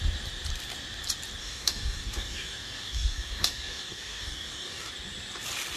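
Steady high-pitched insect drone, with a few sharp clicks and soft low thumps; a hiss of noise builds near the end.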